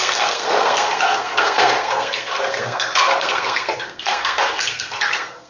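Chocolate churros deep-frying in hot oil: a steady, dense sizzling and crackling.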